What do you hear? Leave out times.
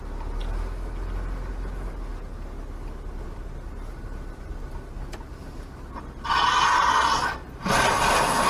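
A truck overturning onto its side, heard from a car's dashcam.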